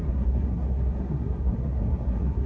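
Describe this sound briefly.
Road and engine noise inside a moving vehicle's cabin.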